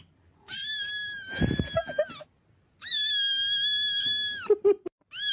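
Kitten screaming in high, drawn-out meows: a short falling cry, then two long held cries with pauses between, and a few short cries near the end.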